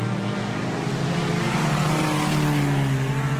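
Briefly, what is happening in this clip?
Race car engines on a dirt oval revving up and easing off as the cars lap, several at once, their pitch rising and falling as they pass.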